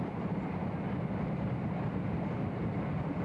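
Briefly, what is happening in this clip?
Steady rumble of a moving passenger train, heard from inside the carriage.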